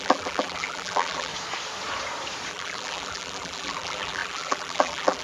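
A silicone spatula folding thick cake batter in a stainless steel bowl: steady wet scraping and squelching, with a few light knocks of the spatula against the bowl near the start and again near the end.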